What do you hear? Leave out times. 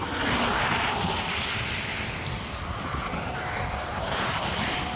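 Steady distant engine noise, a low rumbling drone that swells and eases.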